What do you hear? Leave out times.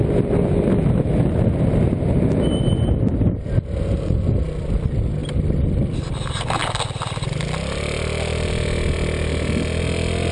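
Small motor scooter engine running while riding.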